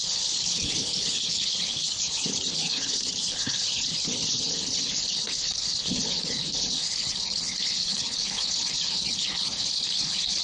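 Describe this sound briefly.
Steady high-pitched sizzle of hot oil around minced-beef chapli kababs shallow-frying in a karahi.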